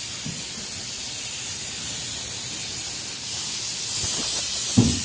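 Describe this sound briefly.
Compressed air hissing steadily from an air blow gun, blowing dust off a bare truck cab during paint prep. A few light knocks.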